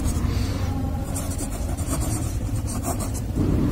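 Pen writing on ruled notebook paper: faint scratching that comes in short strokes and pauses as words are written out by hand.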